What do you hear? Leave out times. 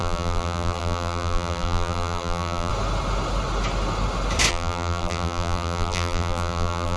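KamAZ truck's diesel engine running steadily.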